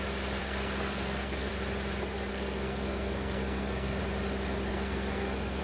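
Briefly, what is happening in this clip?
Large band sawmill running with a constant, steady mechanical hum and low rumble.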